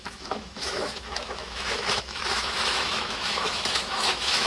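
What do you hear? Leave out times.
Rubber-gloved hands squeezing and kneading a sponge soaked in thick Comet cleanser foam: wet squelching with scattered small pops and stretches of fizzing, hissing lather that swell and fade.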